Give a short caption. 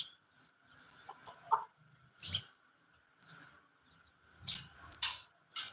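Small caged songbirds, a sogon and a female white-eye (pleci) sharing the cage, chirping.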